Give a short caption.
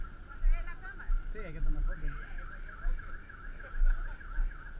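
Outdoor ambience around a group of people: scattered voices at a distance, a steady high-pitched drone, and low rumble of wind on the camera microphone.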